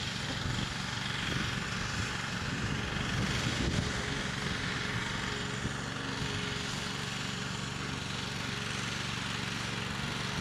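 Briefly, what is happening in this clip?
Small engine of a homemade tractor running steadily as it drives across a field, pulling a fertilizer spreader.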